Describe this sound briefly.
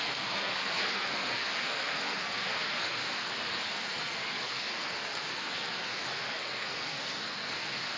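Steady light-to-moderate rain falling on standing floodwater and wet pavement: an even hiss.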